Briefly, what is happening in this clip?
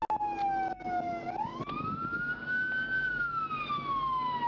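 Police siren in a slow wail.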